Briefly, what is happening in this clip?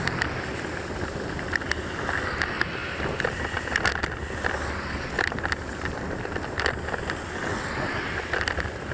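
Wind rushing over the microphone of a moving bicycle, with tyre noise and frequent sharp clicks and rattles as the bike rolls over the bridge walkway.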